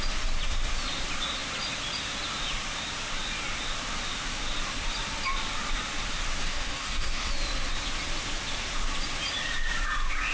Forest Sounds Stereo
Short audio of forest sounds recorded from Nilgiri forests in the Western Ghats in India. Birds and general ambience. A fly buzzes close to the mic once.
ambiance, ambience, ambient, bird, birds, birdsong, field-recording, forest, india, morning, nature, nilgiris, spring, western-ghats